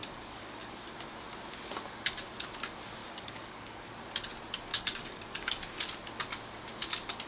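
Computer keyboard typing: irregular clicking keystrokes in two bursts, with a short pause around the middle.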